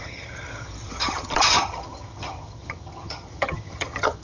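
An animal eating from a bowl on the ground: scattered clicks and knocks against the dish, a loud cluster about one and a half seconds in and several sharp ones near the end.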